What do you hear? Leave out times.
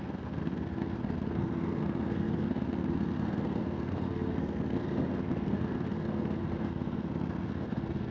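Yamaha Road Star air-cooled V-twin motorcycle engine running steadily at cruising speed, with a steady rush of wind.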